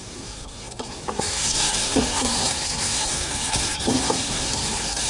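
Pineapple chunks and sugar sizzling in a metal kadhai while being stirred with a wooden spatula, with a few knocks of the spatula against the pan. The sizzle comes in suddenly about one and a half seconds in and then holds steady.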